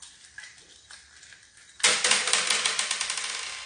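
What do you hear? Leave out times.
A slime-filled balloon being cut open with scissors and peeled apart over a ceramic bowl.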